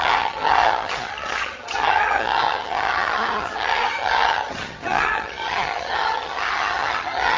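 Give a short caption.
Wrestling crowd shouting together in short, repeated bursts with a chant-like rhythm, many voices at once.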